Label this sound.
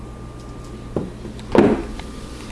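knock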